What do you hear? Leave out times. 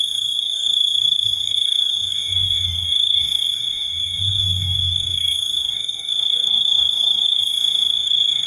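Night chorus of crickets and other insects: several steady high-pitched chirring tones held without a break, with a faster pulsing trill above them. A few soft low thumps come through underneath.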